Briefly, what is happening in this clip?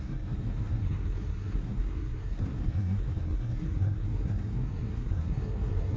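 A car driving along a snow-covered road, heard from inside the cabin: a steady low rumble of engine and tyres, with a few faint clicks.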